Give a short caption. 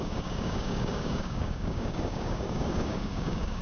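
Wind rushing over the microphone at dual-carriageway speed, with the Aprilia Tuono 660's parallel-twin engine running steadily underneath.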